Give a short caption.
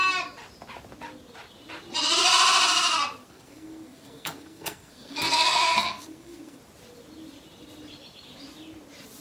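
Zwartbles lambs bleating at bottle-feeding time.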